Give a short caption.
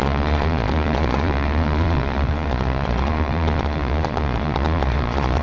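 Steady low rumble of a moving road vehicle: engine and tyre noise on wet tarmac, unbroken and even throughout.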